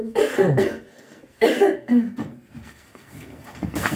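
A person with a cold and sore throat coughing, about four short coughs in the first two seconds or so.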